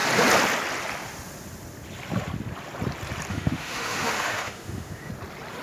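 Small waves washing in over sandy shallows, the noise swelling and fading in surges a few seconds apart, with wind buffeting the microphone.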